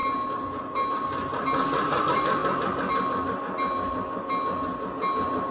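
TCS WOW Sound decoder's diesel locomotive engine sound, played through twin Tang Band speakers in an HO scale Stewart F7 B unit. The engine notches up as the decoder auto-notches with the locomotive held back by its coupler, so the motor is working harder. A steady high whine runs underneath, and the sound grows gradually louder.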